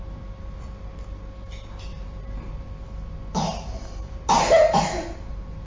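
A person coughing: one short cough about three and a half seconds in, then a louder pair of coughs about a second later.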